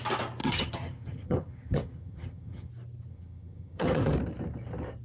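A mini basketball strikes the backboard and rim of an over-the-door hoop about four seconds in, a missed shot, with a rattle trailing after the bang. A few light taps come before it, and a second sharp thud follows near the end.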